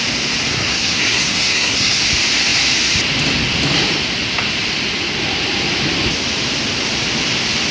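Storm with heavy rain and strong wind, heard as a steady, dense rush of noise.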